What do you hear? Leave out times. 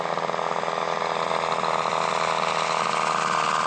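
Giant-scale RC Yak 54's DLE-222 two-stroke gasoline engine and propeller in flight.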